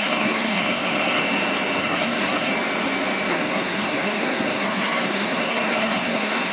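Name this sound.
machine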